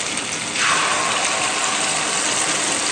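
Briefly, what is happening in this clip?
Moong dal malpua batter frying in hot oil in a pan.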